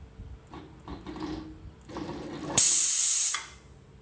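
Pneumatic air ram firing through its solenoid valve: a loud hiss of compressed air about three seconds in, lasting under a second and then fading, as the cylinder's rod shoots out. Before it, quieter uneven noise from the gantry motors as the machine is jogged.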